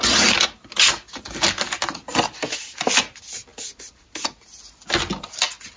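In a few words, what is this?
paper trimmer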